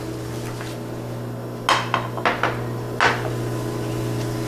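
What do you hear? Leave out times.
Crockery set down on a glass tabletop.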